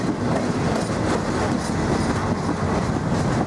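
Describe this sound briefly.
Empty double-stack intermodal well cars rolling past at track speed: a loud, steady rumble of steel wheels on rail, with a continual run of clicks as the wheels pass over rail joints.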